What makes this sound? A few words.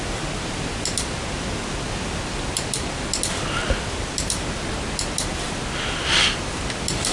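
computer mouse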